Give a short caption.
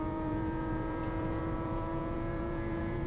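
Porsche 987.2 Cayman R's 3.4-litre flat-six, breathing through Soul competition headers and a valved exhaust, heard from inside the cabin under hard acceleration on track.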